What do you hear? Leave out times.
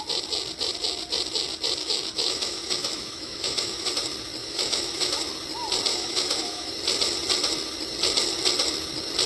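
Rail King remote-control toy train running, its small motor and plastic gears whirring with a fast, even ticking.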